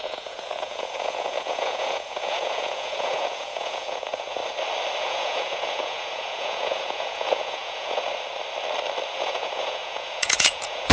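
A faint, steady hiss like radio static, then near the end two quick clicks followed by one loud, sharp bang with a short decaying tail.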